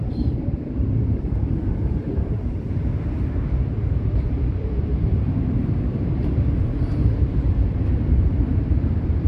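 Wind buffeting the microphone: a steady, rough low rumble.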